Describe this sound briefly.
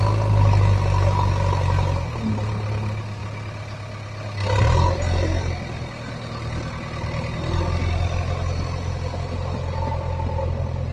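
Engine sound of a toy JCB backhoe loader: a low, steady drone that drops and comes back several times.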